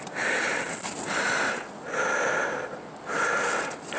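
Dog snuffling and sniffing with his nose in fresh snow, a soft breathy burst every second or less.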